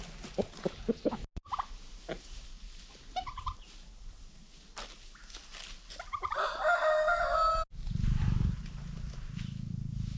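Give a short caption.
A domestic cat purring right at the microphone.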